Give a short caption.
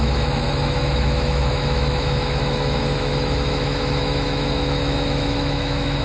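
Diesel engine of an Iveco Stralis garbage truck running steadily at idle.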